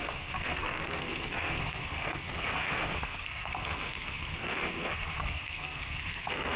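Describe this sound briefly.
Mountain bike riding over a gravel track, heard from the rider's helmet: a steady rush of wind and rolling tyres with scattered knocks and rattles as the bike and helmet camera jolt over bumps.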